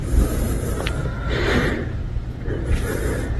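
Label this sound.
breathing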